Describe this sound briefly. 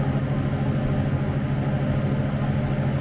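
Steady low mechanical hum of a kitchen exhaust fan running without change, with a couple of faint clicks.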